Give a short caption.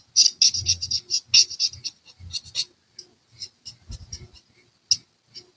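Stampin' Blends alcohol marker tip rubbing across white cardstock while colouring in a stamped image: faint, scratchy quick strokes in two dense runs.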